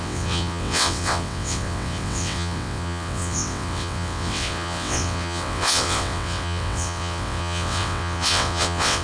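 A small bird chirping, short high falling notes every second or so, over a low steady hum. A few sharp clicks break in, the loudest about five and a half seconds in and two more near the end.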